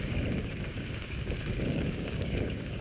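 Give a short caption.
Wind buffeting the camera microphone as a skier is towed along at speed, with a steady hiss of skis gliding over packed snow.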